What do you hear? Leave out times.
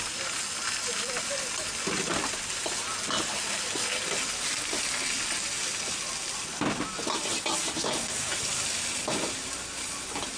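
Leafy greens sizzling in a hot wok as they are stir-fried, a steady high hiss. Metal utensils scrape and knock against the wok.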